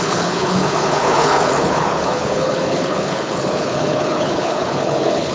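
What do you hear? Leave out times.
Car driving in city traffic, heard from inside the cabin: steady engine and road noise with a faint whine that slowly rises and falls.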